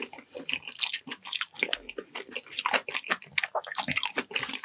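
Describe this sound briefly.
Close-miked wet chewing and biting of soft, gelatinous braised ox feet, with dense, irregular sticky smacks and clicks throughout.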